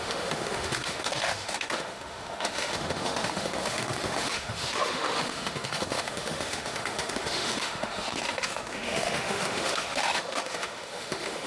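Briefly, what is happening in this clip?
Skateboards rolling over stone paving, with a run of sharp clacks as boards are popped, land and hit granite ledges, and the trucks scrape along the ledge edges.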